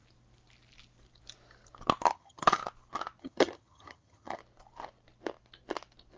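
Biting and chewing a piece of edible chalk close to the microphone: three loud, sharp crunches about one and a half seconds in, then a steady run of smaller chewing crunches about twice a second.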